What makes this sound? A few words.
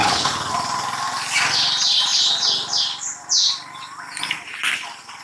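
birds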